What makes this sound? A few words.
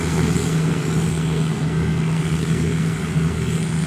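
tractor engine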